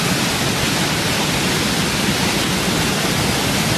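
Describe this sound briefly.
Floodwater rushing over a weir and churning below it: a steady, loud roar of water.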